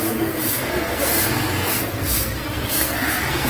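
Motorcycle engine running steadily at low speed, a continuous low hum, with faint voices in the background.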